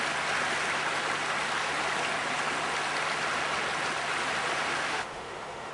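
Flowing river water rushing over rapids, a steady even rush that drops off sharply about five seconds in, with a faint low steady hum beneath.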